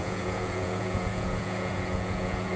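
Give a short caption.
Okuma & Howa ACT-20 CNC lathe running.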